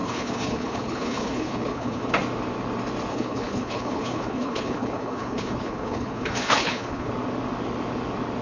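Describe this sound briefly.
Sharp clinks and knocks of a lid and a spoon against a saucepan of boiling chicken.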